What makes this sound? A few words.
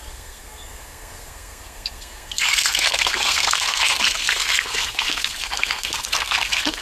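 fish splash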